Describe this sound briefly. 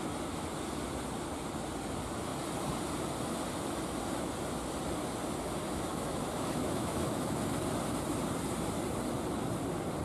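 Ocean surf breaking and washing onto a beach, a steady rush that swells a little late on.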